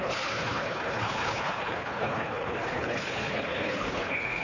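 Ice hockey play in a rink: sharp scrapes and knocks of skates, sticks and puck over a steady din of voices, with a steady high tone near the end.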